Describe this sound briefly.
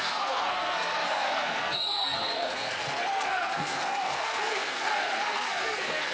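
Basketball dribbled on a hardwood gym floor amid crowd voices and shouts.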